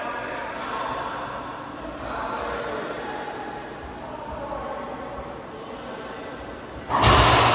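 A loud sharp smack of a racquetball being struck and hitting the court wall near the end, echoing in the enclosed court. Before it, only faint distant voices and room noise.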